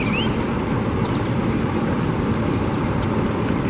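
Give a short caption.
Small birds chirping and calling repeatedly in short, high notes.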